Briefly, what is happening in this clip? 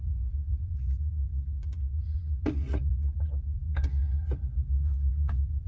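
Light clicks and soft knocks of an aluminium drink can and bamboo skewers being handled and set down on a wooden tray.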